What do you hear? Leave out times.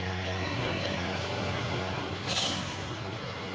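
Heavy diesel engines of a Massey Ferguson 6485 tractor and a DAF XF semi-truck running hard together, with a steady low drone, as the tractor tows the truck out of deep mud.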